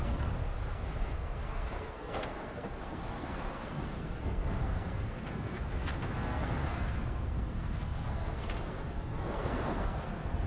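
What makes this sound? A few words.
wind and waves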